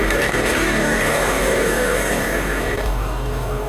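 A steady mechanical whir made of several even tones, with a few light clicks in the first second; its higher part stops abruptly about three seconds in, leaving a lower hum.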